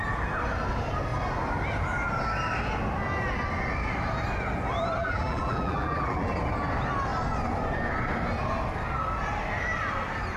Canada Nova de St.ª Luzia, Angra do Heroísmo, Portugal - Escola Alto das Covas
These recordings are part of the Linschoten Workshop, a work done with the students of the Francisco Drummond school of eighth year.
A sound landscape workshop with which a mapping has been made walking the city of Angra do Heroísmo, a world heritage site, through the Linschoten map, a map of the XVi century, which draws the Renaissance city. With the field recordings an experimental concert of sound landscapes was held for the commemorations of UNESCO. 2019. The tour visits the city center of Angra. Jardim Duque da Terceira, Praça Velha, Rua Direita, Rua São João, Alfandega, Prainha, Clube Náutico, Igreja da Sé, Igreja dos Sinos, Praça Alto das Covas, Mercado do Duque de Bragança-Peixeria.
Recorded with Zoom Hn4pro.
*This is the sound of kids playing arround at school.
8 November 2019, 09:30